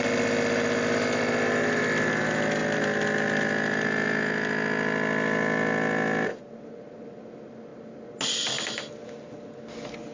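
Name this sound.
vacuum sealer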